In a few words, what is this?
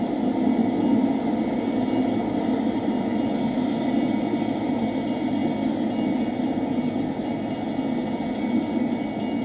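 train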